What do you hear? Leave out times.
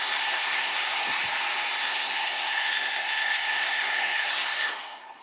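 Hair dryer running steadily, a rush of air with a high, even motor whine, used to blow wet acrylic paint across a canvas.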